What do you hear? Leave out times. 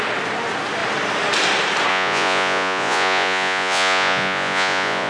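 Ice hockey game play in an arena: sharp clacks of sticks and puck, several in a row, over a steady wash of skating and crowd noise.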